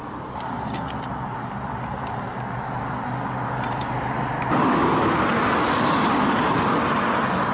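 Road traffic: a motor vehicle's engine and tyres drawing near on a mountain road, growing gradually and then much louder from about four and a half seconds in as it passes close.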